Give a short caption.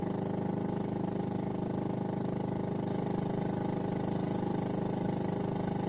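Small outboard motor on an inflatable boat, running steadily at a constant speed as the boat moves along.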